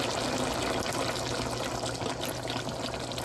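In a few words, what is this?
sizzling pan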